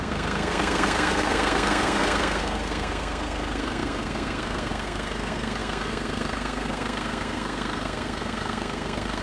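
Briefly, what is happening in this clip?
Mercedes Actros 2545's 450 bhp Euro 6 diesel, a 12.8-litre straight-six, idling steadily.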